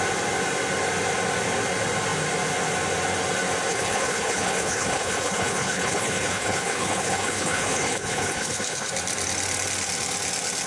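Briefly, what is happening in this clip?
CNC metal spinning machine running steadily, its spindle turning a sheet-metal fan shell on the mandrel while the forming roller works it: a dense mechanical hum with a steady whine.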